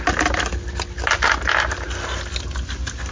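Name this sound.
peanuts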